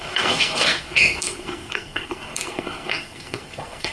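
Close-up eating noises: chewing, with a few light clicks of a metal fork against the plastic meal tray, the loudest a sharp clink about a second in.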